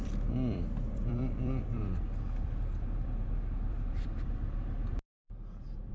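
Steady low hum inside a parked car with the engine running, with a few brief words of speech in the first two seconds. The sound drops out suddenly for a moment about five seconds in.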